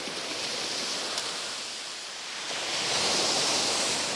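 Waves washing on a shingle beach: a steady rush of surf that swells louder about three seconds in.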